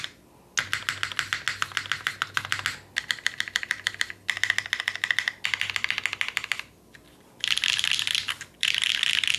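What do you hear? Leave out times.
Geonworks F1-8X mechanical keyboard typed on fast: lubed Cherry MX Black linear switches with heavy springs, on an aluminium plate with no dampening, under GMK doubleshot ABS keycaps, giving a dense stream of key clacks.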